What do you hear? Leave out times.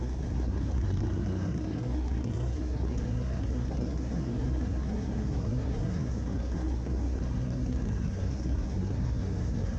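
Cessna Grand Caravan's single Pratt & Whitney PT6A turboprop and propeller at takeoff power, heard from inside the cabin. It is a loud, steady drone with a strong low hum, running through the takeoff roll and into the climb.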